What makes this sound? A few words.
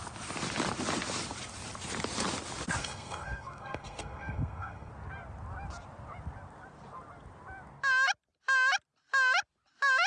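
goose call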